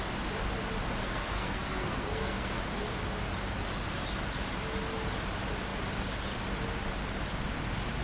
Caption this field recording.
it starts to rain after a warm early summer day.